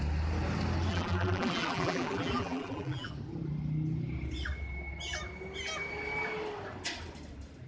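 Chickens squawking in a string of short, sharp calls through the second half, over a low rumble in the background.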